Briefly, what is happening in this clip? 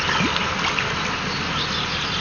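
Insects buzzing faintly and steadily in the open air.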